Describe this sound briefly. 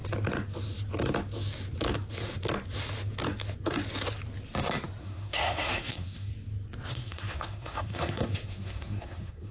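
Fiskars fabric scissors snipping through medium-to-heavy fusible interfacing: a run of short, sharp cuts at an uneven pace, with brief pauses between strokes.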